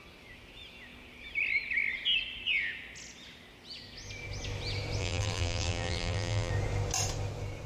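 Small birds chirping repeatedly in the background, in quick arched chirps. A low steady hum comes in about halfway, and there is a single sharp click near the end.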